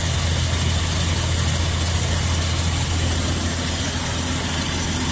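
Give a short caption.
Old combine harvester running steadily in place as it unloads threshed rice from its spout, a constant low engine hum under a high hiss.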